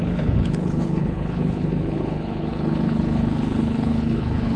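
Small outboard motor of a Catalina 22 sailboat running steadily at a low, even hum, with a light knock about half a second in.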